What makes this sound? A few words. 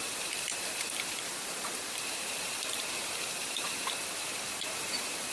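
model parts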